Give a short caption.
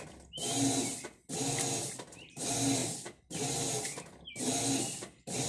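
Electrolux 12 kg top-loading washing machine agitating a load of clothes in water.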